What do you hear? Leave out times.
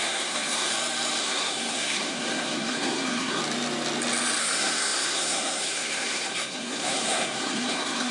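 A few faint taps.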